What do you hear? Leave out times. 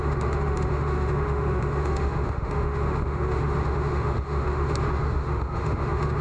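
Bass boat's outboard motor running steadily at planing speed, with a dense low rush of wind and water under it.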